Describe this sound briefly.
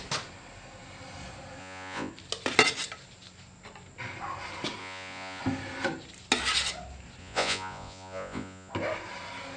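Metal putty knife scraping softened stripper and old finish off a wooden chest top in short, irregular strokes, with the blade scraped clean against the rim of a metal can.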